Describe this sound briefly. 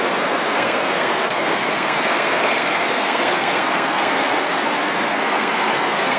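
A river in flood: fast, muddy floodwater rushing past with a steady, loud sound.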